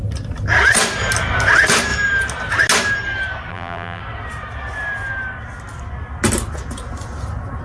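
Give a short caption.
Cordless DeWalt XR stapler firing staples through upholstery fabric into a stool seat.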